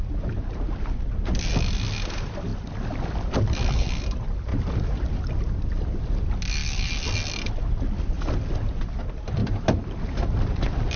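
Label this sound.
fishing reel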